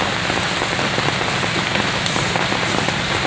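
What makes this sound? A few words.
rain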